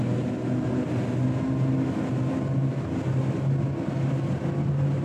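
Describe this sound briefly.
Twin 300 hp Mercury outboards on a Contender 30ST accelerating at full throttle from slow speed to about 50 knots, the engine note climbing steadily in pitch.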